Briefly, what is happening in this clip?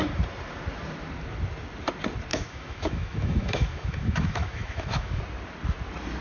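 Cardboard model-kit box being opened by hand: the flap is pried and pulled open, with scattered sharp clicks and taps of cardboard being handled.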